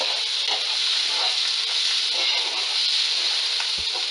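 Thick onion-and-masala paste sizzling in oil in a nonstick frying pan as a steel spoon stirs and scrapes through it, with a sharp click about a second in. The masala is being sautéed until the oil separates.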